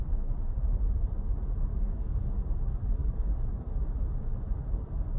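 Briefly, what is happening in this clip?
Steady low rumble of outdoor street noise with no distinct events, its energy deep in the bass.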